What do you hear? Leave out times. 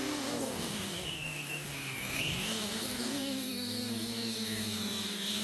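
Quadcopter's electric motors and propellers whining loudly, heard from the GoPro mounted on the craft. The pitch sags and climbs again several times as the throttle changes.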